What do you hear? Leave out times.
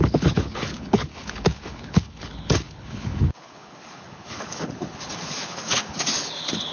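Plastic bag crinkling and sharp knocks of objects being handled in a car boot's underfloor tray.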